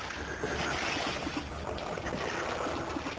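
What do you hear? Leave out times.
Irregular clicks, knocks and scuffing noises, with some splashy, watery sounds: footsteps and handling noise of someone moving through a mine tunnel.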